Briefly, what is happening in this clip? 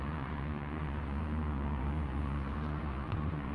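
Steady low engine hum over outdoor background noise.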